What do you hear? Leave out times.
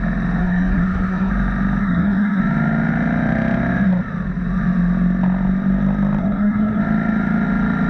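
BMW R1200 boxer-twin motorcycle engine heard while riding, its pitch rising and falling with the throttle.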